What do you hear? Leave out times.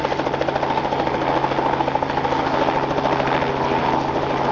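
Robinson R44 Clipper II helicopter hovering low, its Lycoming IO-540 six-cylinder engine and main and tail rotors running steadily with a constant droning hum.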